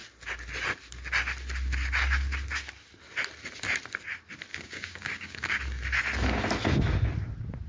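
Ballpoint pen scratching across paper in short, irregular strokes as large letters are written, with low handling rumble and a sharp knock about six and a half seconds in.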